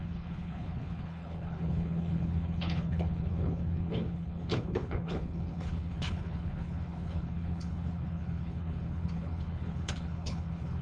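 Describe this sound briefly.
Metal clanks and rattles of a trailer-hitch ball mount and pin being worked out of and into a pickup's hitch receiver, in scattered clusters. Under them runs the steady hum of an idling engine.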